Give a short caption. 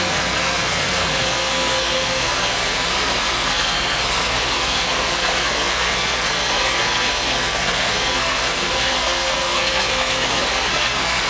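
T5 mobile soil screener running steadily, its diesel engine and screening machinery making a continuous mechanical din.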